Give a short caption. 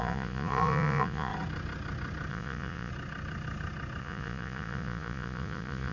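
Cattle mooing.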